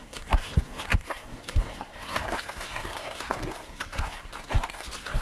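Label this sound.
footsteps in water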